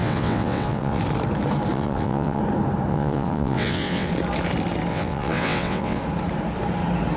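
Plastic packaging of a bag of cupcakes crinkling as it is picked up and handled, with short crinkling bursts about three and a half and five seconds in, the second the loudest. Under it runs a steady supermarket background hum.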